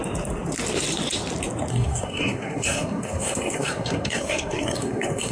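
Close-miked wet chewing of tteokbokki, spicy rice cakes and noodles in thick sauce: a bite, then sticky, squishing mouth sounds with many irregular sharp clicks.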